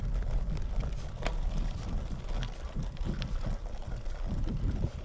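Wind buffeting the microphone during a cyclocross bike ride on a dirt trail: a steady, fluttering low rumble with a few sharp ticks about one and a half and two and a half seconds in.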